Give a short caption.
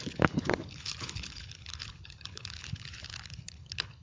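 Dry immortelle (helichrysum) stems rustling and crackling right against the microphone.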